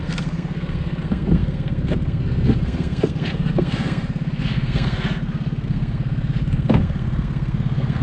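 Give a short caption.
Boat engine idling steadily, with scattered knocks and thumps from people stepping aboard the boat.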